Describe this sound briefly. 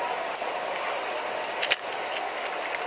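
Steel lug nuts being threaded onto wheel studs by hand.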